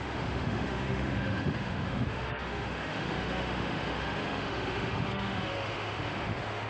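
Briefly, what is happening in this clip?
Caterpillar 3406B 14.6-litre inline-six turbo diesel of a 1991 Kenworth T800 truck running.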